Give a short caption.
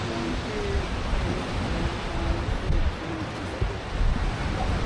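Gulf surf washing steadily on the shore.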